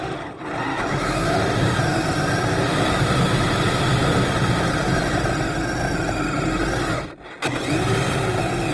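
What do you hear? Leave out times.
Kyosho Blizzard RC snowcat with upgraded electric motors and metal tracks, driving and pushing snow with its plow blade: a steady motor whine over a rough running noise, cutting out briefly several times as it stops and starts again.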